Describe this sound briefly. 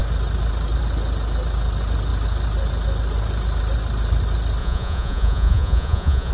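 Steady low rumble of road traffic and idling car engines.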